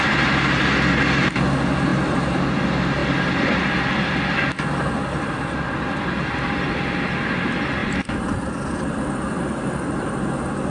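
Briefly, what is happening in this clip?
LHB passenger coaches of a Rajdhani Express running past at speed, with loud rolling and rushing noise.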